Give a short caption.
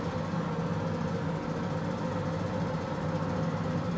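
Steady machine hum: a constant low drone with a steady higher tone over it.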